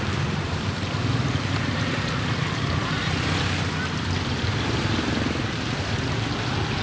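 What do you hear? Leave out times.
Okra deep-frying in a pan of hot oil: a steady, loud sizzle, with a low steady hum underneath.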